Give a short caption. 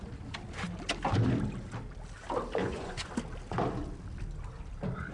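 Scattered clicks and knocks of fishing rods and gear being handled on a small boat, over water lapping at the hull.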